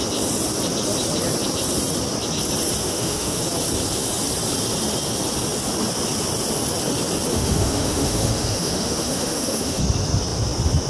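Steady high-pitched buzzing of insects, a chorus that swells and fades slightly, with a few low thumps near the end.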